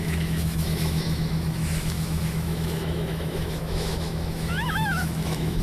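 A domestic cat gives one short meow about four and a half seconds in, its pitch rising and falling, over a steady low hum.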